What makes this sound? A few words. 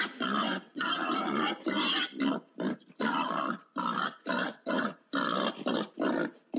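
wild boar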